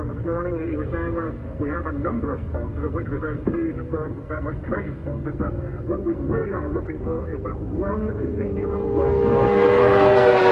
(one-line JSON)
{"title": "Silverstone Circuit, Towcester, UK - WSB 2003... Supersports ... Qualifying ... contd ...", "date": "2003-06-03 14:00:00", "description": "WSB 2003 ... Supersports ... Qualifying ... contd ... one point stereo mic to minidisk ... date correct ... time optional ...", "latitude": "52.07", "longitude": "-1.02", "altitude": "152", "timezone": "Europe/London"}